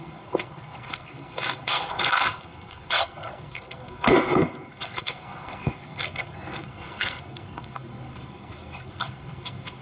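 A sharp wooden knock about three and a half seconds in, followed at once by a second, among light handling clicks and a rustle, over a faint steady low hum.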